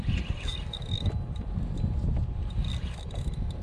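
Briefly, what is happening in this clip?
Spinning reel being cranked against a hooked fish on a bent rod, its gears whirring in short spells of a high whine, over a steady rumble of wind and sea.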